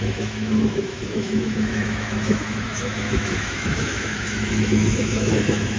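Vehicle driving slowly, heard from inside the cab: a steady low hum of engine and road noise with a faint hiss.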